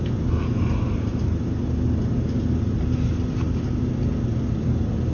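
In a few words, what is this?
background rumble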